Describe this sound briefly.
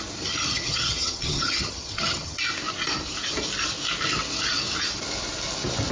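A steel spoon stirring and scraping mashed chana dal and ghee around a stainless-steel pressure cooker, with repeated clinks and scrapes of metal on metal.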